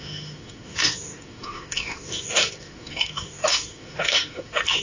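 A person chewing a mouthful of soft sausage-and-cheese burrito: faint wet mouth clicks and smacks, sparse at first and then about every half second.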